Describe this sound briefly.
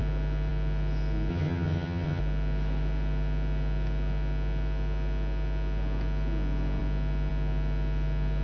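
Steady electrical mains hum with a buzz of many unchanging tones.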